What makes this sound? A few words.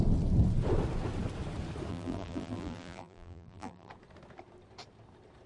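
rumble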